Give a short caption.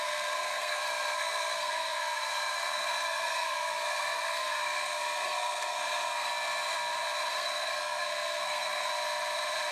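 Building fire alarm sounding one steady, unbroken whining tone.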